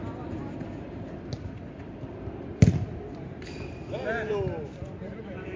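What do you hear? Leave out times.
Players' voices and calls on an outdoor five-a-side football pitch.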